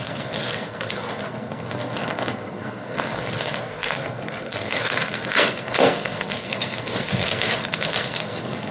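Clear plastic polybags around packed t-shirts crinkling as they are handled and picked up, with two sharper crackles about five and a half and six seconds in.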